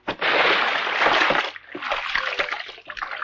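A man plunging his head into a bucket of water: a loud splash and slosh lasting about a second and a half, followed by quieter splashing and dripping as he comes up.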